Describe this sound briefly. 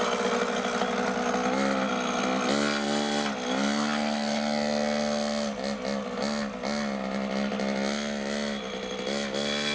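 Small 50cc two-stroke Beta minitrial motorcycle engine being ridden over rough ground.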